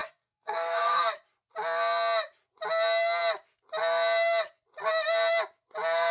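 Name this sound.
goose call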